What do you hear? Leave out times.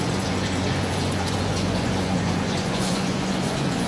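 Steady room background noise: a low hum with a hiss over it, and a few faint ticks.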